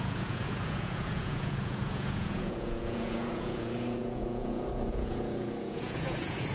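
Street traffic: motor scooters and cars riding past with their engines running, one scooter engine's steady tone standing out in the middle. The background changes abruptly to a steadier hiss about a second before the end.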